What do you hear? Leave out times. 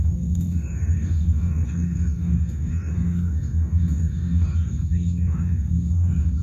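Outdoor ambience: a steady low rumble and a steady thin high-pitched tone underneath, with groups of short repeated bird calls now and then.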